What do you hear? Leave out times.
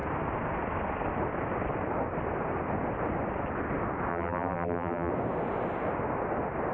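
Steady, loud wind rushing and buffeting over the camera microphone as it moves along with an electric unicycle at riding speed.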